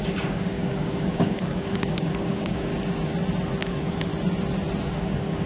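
M-Triangel OCA laminating machine running partway through its timed cycle, a steady mechanical hum with one constant tone, from its pump and fans. A few faint light clicks occur in the middle.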